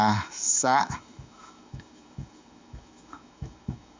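Marker pen writing on a whiteboard: a quick series of short, faint strokes and taps, about a dozen, beginning about a second in.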